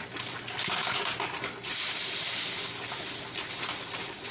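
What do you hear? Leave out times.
Plastic bag rustling and crinkling in bursts as it is handled.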